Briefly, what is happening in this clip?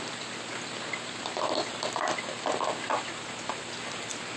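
Dog nosing and pawing at a plastic treat puzzle: faint, scattered clicks and taps of its plastic caps and base.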